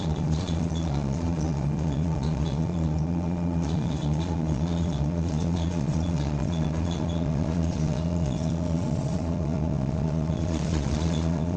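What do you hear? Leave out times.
Ride noise inside a NABI 45C-LFW city bus under way: a steady drone from the engine and driveline with road rumble, a faint whine that slowly drifts in pitch, and light intermittent rattles.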